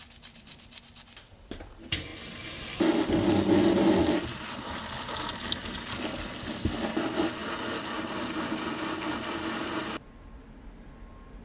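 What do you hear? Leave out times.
Stiff toothbrush scrubbing paint remover off small diecast metal parts in a plastic tub, with a steady hum in short stretches early on.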